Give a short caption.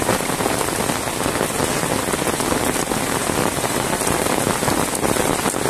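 Heavy rain falling steadily on a wet paved road and roadside grass.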